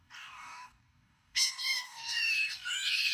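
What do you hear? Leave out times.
French bulldog puppy howling: a few short, high cries.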